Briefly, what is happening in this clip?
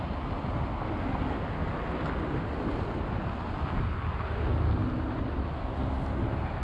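City street traffic.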